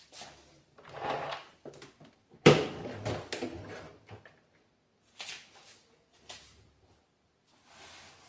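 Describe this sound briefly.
Plastic cleaning-product bottles and plastic storage bins being handled and set down: irregular knocks, clunks and scrapes.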